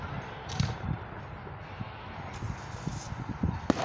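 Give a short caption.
Aerial fireworks going off.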